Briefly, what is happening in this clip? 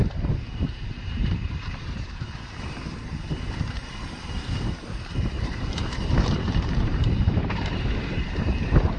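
Wind buffeting the microphone of a camera riding down a dirt mountain-bike trail, with the rumble and knocks of the bike over bumps.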